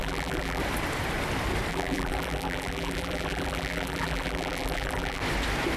Quayside, Ouseburn, Newcastle upon Tyne, United Kingdom - Quayside, Ouseburn
Walking Festival of Sound
13 October 2019
Tandem cyclist and bobbing boats in the rain.
England, United Kingdom, 13 October, ~16:00